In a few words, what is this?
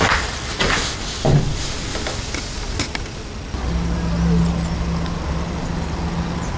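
footsteps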